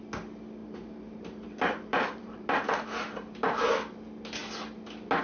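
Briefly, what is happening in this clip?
Knife chopping green and red bell peppers: sharp knocks of the blade, irregular.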